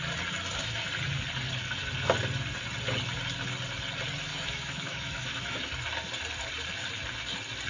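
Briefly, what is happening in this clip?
Chicken wings deep-frying in hot oil in a pot, a steady sizzle and bubbling, with a few sharp clicks scattered through it.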